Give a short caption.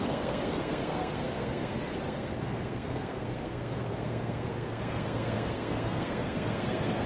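Steady rush of ocean surf and wind on the microphone.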